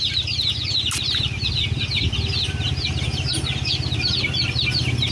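A brood of young chicks peeping continuously, many short chirps a second, each falling in pitch, over a steady low hum.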